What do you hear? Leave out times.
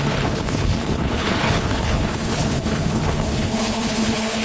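DJI Phantom 2 quadcopter's four electric motors and propellers, heard through the onboard GoPro as a steady droning hum.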